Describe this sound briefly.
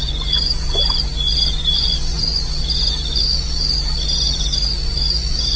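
Crickets chirping.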